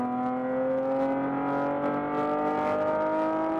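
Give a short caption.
Acura TL's V6 engine at full throttle in a highway roll-on from about 40 mph to over 100 mph.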